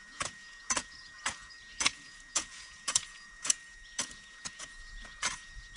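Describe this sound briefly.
Hand hoes chopping into dry, stony garden soil.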